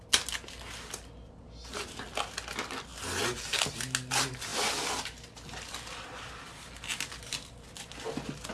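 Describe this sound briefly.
Clear packing tape and plastic wrap being peeled and torn off a cardboard record mailer, crinkling and ripping in uneven bursts.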